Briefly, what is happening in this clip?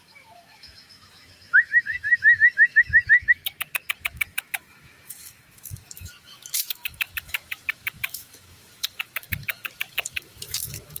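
Birds calling.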